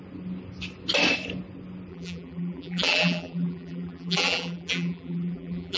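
Steel scaffolding parts clanking as they are set by hand into the welding machine's jig: four sharp metallic clanks about a second and a half apart, with lighter taps between, over a steady low machine hum.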